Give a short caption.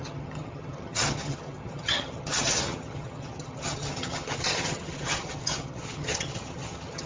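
Close-miked chewing of a steak burrito: wet mouth smacks and squishes in irregular clusters.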